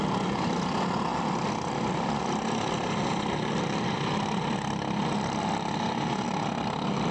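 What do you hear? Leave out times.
A pack of box-stock racing karts with Briggs & Stratton Animal four-stroke engines running flat out round the track, their engines blending into one steady, loud buzz.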